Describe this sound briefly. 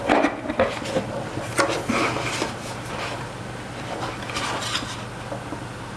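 Scattered metallic clicks, knocks and rubbing as the Volta ErgoEasy vacuum motor's sheet-metal housing is handled and pressed back together.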